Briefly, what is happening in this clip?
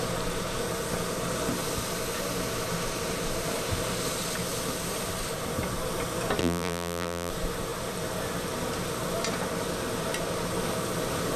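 Food sizzling and being stirred on a hot street-stall griddle, a steady frying hiss with occasional sharp clicks.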